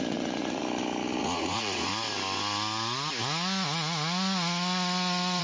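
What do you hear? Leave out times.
Supmix 60cc two-stroke chainsaw at full throttle, rip cutting Douglas fir lengthwise along the grain. Its high, steady engine note sags briefly and recovers several times as the chain loads up in the cut.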